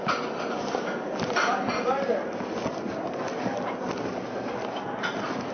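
Indistinct voices, with no clear words, over a steady background hiss, and a few faint clicks or knocks.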